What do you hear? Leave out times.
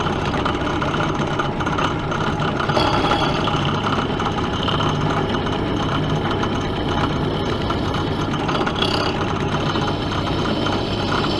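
Bench drill press running steadily, its motor giving a constant hum with a rattling, vibrating cut as the bit works into a steel part.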